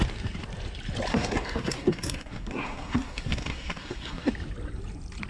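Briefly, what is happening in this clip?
Water sloshing and splashing around a small boat, with scattered knocks and clicks over a steady low rumble.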